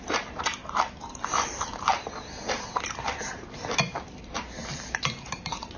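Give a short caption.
Close-miked eating: chewing and biting mouth sounds, with chopsticks clicking against a plate. Many short, irregular clicks and smacks follow one another.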